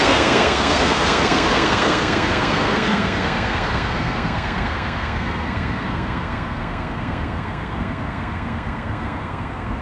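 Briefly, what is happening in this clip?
Freight train of autorack cars rolling past, steel wheels running on the rails.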